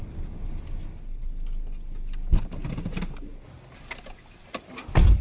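Car engine running, heard from inside the cabin, with a sharp click about two seconds in. The engine sound then drops away, a few small clicks and rattles follow, and a car door shuts with a heavy thump near the end.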